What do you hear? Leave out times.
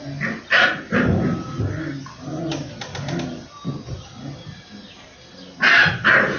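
Puppy yelping and whimpering.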